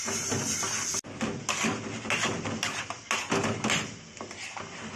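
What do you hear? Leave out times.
A metal spatula scraping and clinking against a karahi pan as mutton in thick gravy is stirred: a run of short, uneven knocks and scrapes.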